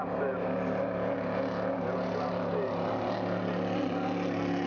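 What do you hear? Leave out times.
BPM 8000 cc V8 engine of a Celli three-point racing hydroplane running hard at speed on the water.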